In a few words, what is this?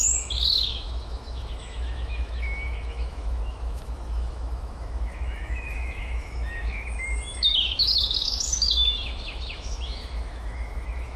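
birds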